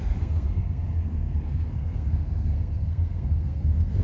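Car driving, heard from inside the cabin: a steady low rumble of engine and tyres.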